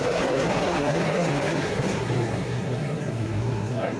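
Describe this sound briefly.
Road traffic noise.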